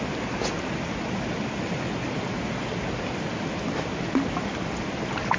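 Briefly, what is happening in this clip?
Shallow stream flowing steadily over stones, with a few short sharp splashes from a terrier wading and pawing in the water.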